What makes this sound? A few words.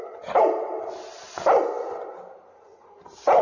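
dog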